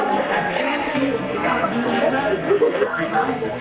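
Chatter of several people talking over one another at once, with no single voice standing out.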